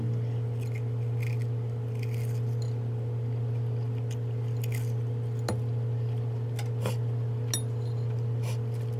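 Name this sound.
fork and plate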